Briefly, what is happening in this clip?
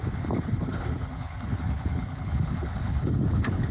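Diesel engine of a 1981 Ford 9000 tandem-axle grain truck running steadily at idle.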